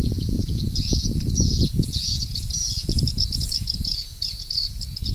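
Swiftlet lure calls broadcast from a swiftlet house's speakers: high, rapid chirping twitters in short bursts, which run together into a fast, continuous chirping trill over the second half.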